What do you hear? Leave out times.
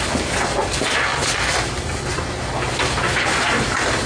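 Small scattered knocks, taps and rustles of people handling papers and pens at a meeting table, over a steady low electrical hum.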